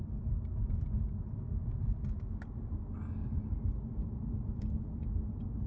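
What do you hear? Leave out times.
2014 Chevrolet Corvette's 6.2-litre V8 and its tyres giving a steady low rumble while driving at an even pace. Scattered light clicks and knocks run through it.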